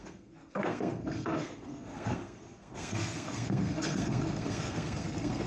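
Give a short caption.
Hand-cranked Shoukat sewing machine stitching through cloth.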